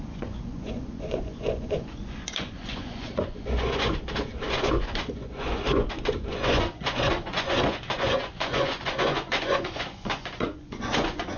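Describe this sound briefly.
Hand woodworking.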